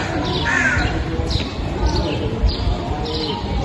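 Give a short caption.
Birds calling outdoors.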